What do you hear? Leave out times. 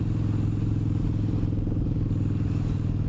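Harley-Davidson motorcycle's V-twin engine running steadily at cruising speed, with wind noise over the microphone.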